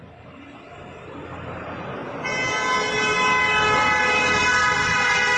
car horn
A car passes honking
beep, car, cars, city, honk, honking, horn, horns, streets, streetsound, traffic